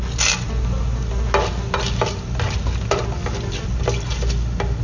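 Whole spices (bay leaves, black peppercorns, cloves, green cardamom) hitting hot oil in a nonstick pan, a burst of sizzling about half a second in, then frying on while a spatula stirs them, with scattered sharp clicks.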